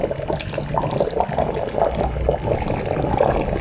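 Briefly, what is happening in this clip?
Thick chicken dalca curry simmering in a pot: a faint bubbling with many small pops and the odd sharper tick.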